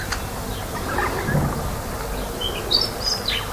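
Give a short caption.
Eastern rosella parrot calling faintly.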